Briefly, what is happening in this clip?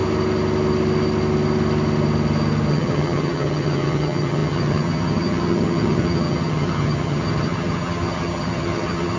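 Metal lathe starting suddenly and running, a steady low motor hum as the four-jaw chuck spins and the tool faces a square aluminium bar. It grows louder.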